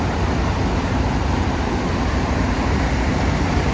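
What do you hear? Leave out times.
Steady low engine rumble with a faint hum, from heavy machinery or vehicles at work.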